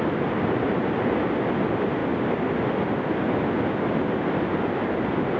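Whitewater rapids on a small rocky creek, water rushing steadily over shale ledges in one dense, unbroken rush.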